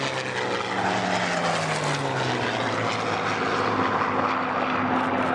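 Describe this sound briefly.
Several Supermarine Spitfires' V12 piston engines running as the fighters fly past one after another.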